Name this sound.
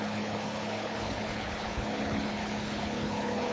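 motor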